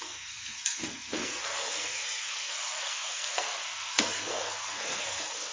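Raw chicken sizzling in hot masala in a pressure cooker as it is stirred in, with a steady frying hiss. A metal spatula scrapes against the pot a few times, the sharpest about four seconds in.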